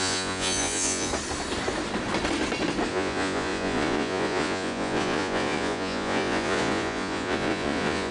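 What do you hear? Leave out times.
Freight train tank cars rolling past at speed, steel wheels clacking and rumbling on the rails.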